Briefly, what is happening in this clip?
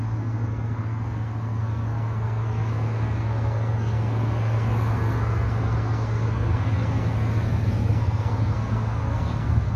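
Road traffic: cars passing on a street, their engine and tyre noise swelling and fading a few times, over a steady low hum.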